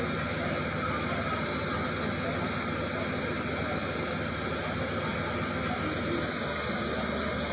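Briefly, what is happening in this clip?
Fire hose spraying a high-pressure water jet with its pump running.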